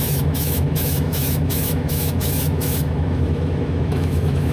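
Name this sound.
spray can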